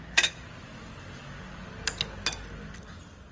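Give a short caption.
About seven short, sharp clinks of dishes and utensils.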